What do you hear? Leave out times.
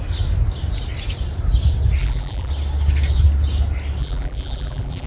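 Starlings chattering and calling.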